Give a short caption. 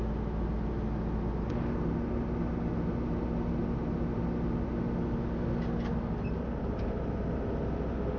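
Hepco HLB95B backhoe loader's diesel engine running steadily under working load as the backhoe arm digs, its note shifting slightly a few times.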